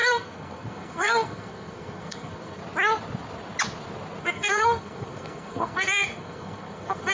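Ring-necked parakeet giving a string of short screeching calls, about one a second, each rising and falling in pitch, with a quick double call about halfway through.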